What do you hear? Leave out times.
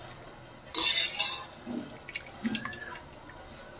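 Wire spider strainer knocking and scraping against a metal kadhai while boiled macaroni is scooped out of the water.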